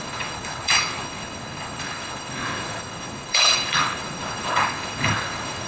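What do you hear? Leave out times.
Hand tools clicking and clinking against the metal of a mini bike's engine, sparse and irregular.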